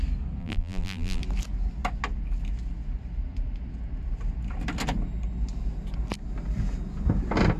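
Scattered sharp clicks and a light jangle of keys in the cabin of a Lotus Elise with the engine off, ending in a louder clatter near the end as the ignition key is turned on.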